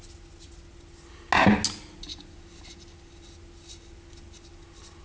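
A small nylon screw being backed out of a computer graphics board with a screwdriver and then by hand: faint scratching and small clicks, with one louder knock about one and a half seconds in.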